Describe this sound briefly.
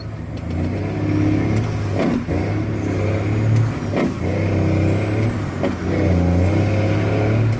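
A heavy truck's engine heard from inside the cab, pulling hard. Its pitch climbs and drops several times, as when shifting up through the gears.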